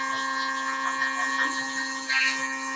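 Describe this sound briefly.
MR-1 CNC mill's spindle driving a half-inch end mill across an aluminium base plate on a facing pass: a steady whine that slowly grows quieter.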